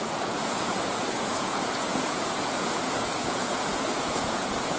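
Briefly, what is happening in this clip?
Mountain stream rushing steadily over a rocky bed.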